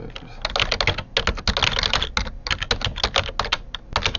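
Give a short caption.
Rapid typing on a computer keyboard.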